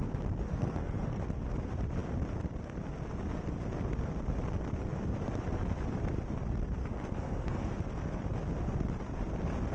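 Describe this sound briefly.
Steady wind buffeting the microphone of a camera mounted on a moving motorcycle, mixed with the bike's running and road noise at cruising speed.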